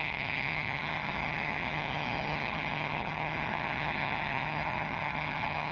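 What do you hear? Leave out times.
Eurofighter Typhoon's twin EJ200 turbofan engines idling with a steady jet whine and rushing noise.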